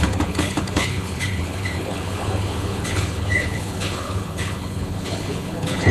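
Street-food cooking sounds: scattered knocks and clinks of metal cooking utensils over a steady low hum.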